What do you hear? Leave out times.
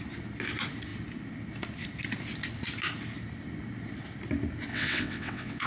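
Printed film lid being peeled off a plastic jelly cup: a few light clicks and crackles as the cup is handled.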